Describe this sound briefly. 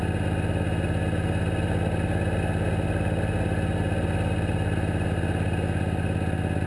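Suzuki Boulevard C90T V-twin cruiser motorcycle running steadily at road speed, heard from a camera mounted on the bike.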